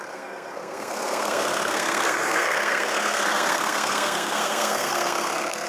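A pack of racing karts approaching and passing at speed, their engines growing louder over the first second and a half, staying loud, then easing a little near the end.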